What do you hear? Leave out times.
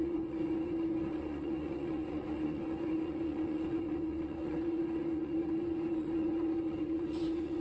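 KiHa 11 diesel railcar running, probably heard from on board.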